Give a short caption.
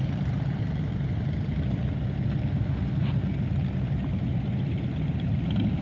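Procession of touring motorcycles riding slowly past one after another, their engines running in a loud, steady, overlapping low drone.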